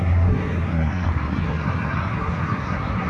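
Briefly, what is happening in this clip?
Rook's wings flapping and feathers rustling in short bursts.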